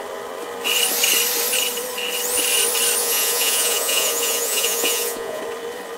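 Corded electric drill spinning a valve against its seat in a Yanmar YM240 cast-iron cylinder head with grinding compound, lapping away the pitting on the seat. It runs for about four and a half seconds, starting about half a second in, as a gritty rasp under a whine that wavers up and down in pitch.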